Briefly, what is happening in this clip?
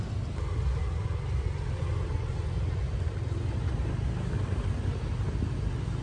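Busy city street traffic: motorbikes, tuk-tuks and cars running past, heard as a steady low rumble.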